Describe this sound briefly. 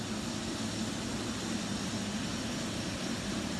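Jet airliner noise on an airport ramp, loud and steady: a low hum with a faint high turbine whine over it.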